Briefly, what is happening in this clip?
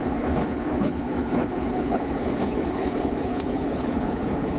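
EMD GP7 diesel-electric locomotive moving off.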